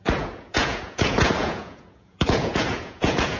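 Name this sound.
firecracker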